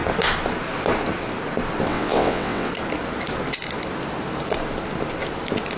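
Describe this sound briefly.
Thin metal skewer clicking and scraping against horned turban snail (sazae) shells while the meat is pried out, with occasional sharper knocks of shell on shell or on the steel tray. The clicks come singly and in small clusters at irregular intervals.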